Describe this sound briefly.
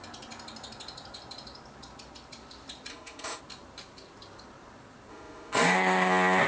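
Electric desoldering gun on an IPM module's pins: faint irregular ticking and crackling.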